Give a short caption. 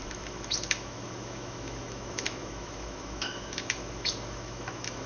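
Parrotlet's beak nibbling a millet cereal flake.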